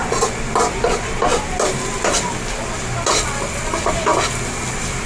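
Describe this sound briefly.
Metal spatula scraping and clinking against an aluminium wok while sautéed bitter melon and egg is stirred.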